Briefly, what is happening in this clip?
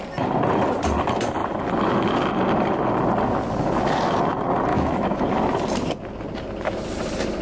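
Busy bus-terminal ambience: indistinct voices of other people over the low rumble of buses running.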